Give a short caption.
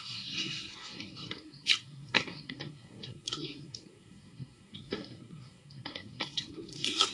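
A person chewing and crunching crispy fried fish, with irregular crisp crunches throughout.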